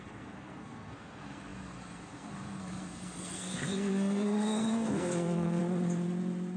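Ford Fiesta R5 rally car's turbocharged four-cylinder engine at high revs, growing louder as the car approaches and slides through a gravel corner. The engine note drops in pitch twice, with a brief hiss of gravel spraying from the tyres. It cuts off suddenly near the end.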